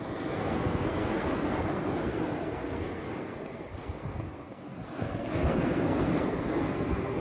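Sea waves breaking and washing up a pebbly beach, two surges a few seconds apart, with wind rumbling on the microphone.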